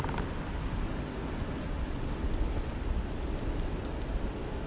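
Steady low rumble of outdoor background noise, with a couple of brief metallic clicks near the start as an Allen key is worked into an inline skate wheel's bearing.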